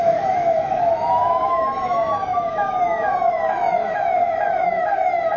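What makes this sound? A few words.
siren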